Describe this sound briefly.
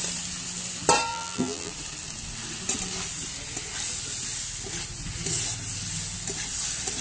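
Boiled whole potatoes sizzling in hot oil and spice paste in a metal kadai while a metal spatula stirs and scrapes them around the pan, with many small scraping clicks over a steady sizzle.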